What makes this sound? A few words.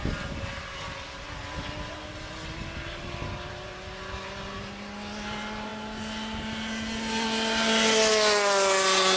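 go-kart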